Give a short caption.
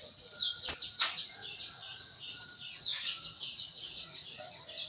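Small birds singing continuously in quick runs of high, descending chirps, with a few sharp clicks.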